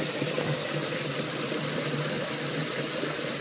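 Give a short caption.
Steady rush of flowing river water, with a faint steady low hum underneath.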